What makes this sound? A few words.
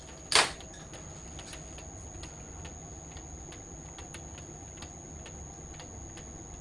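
hand tools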